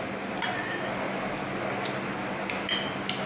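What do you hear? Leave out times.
Metal spoon clinking against a plate while scooping rice: a handful of sharp, ringing clinks.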